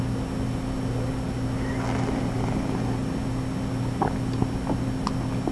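Steady low electrical hum with no speech, and a few faint light clicks near the end from a metal fork touching a plate.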